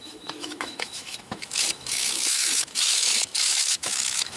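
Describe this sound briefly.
Sandpaper rubbed by hand over a blackened steel ax blade in about six quick scraping strokes, sanding back the blackening to bring out the etched picture.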